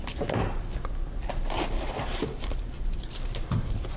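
Plastic shrink wrap on a cardboard game box crinkling and tearing as it is cut and pulled off by hand, with a few sharp clicks and knocks of the box being handled.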